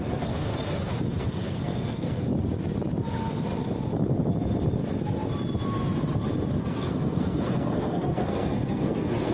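Steady wind rush on the microphone of a moving bicycle, mixed with road noise, with no breaks.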